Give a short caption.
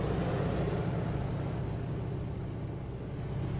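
A floatplane's propeller engine drones as it flies past.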